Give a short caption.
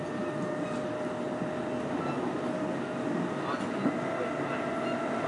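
Kintetsu 8800 series electric train with field phase control running between stations: a steady motor and gear whine over rumbling wheel noise, with sharp rail-joint knocks.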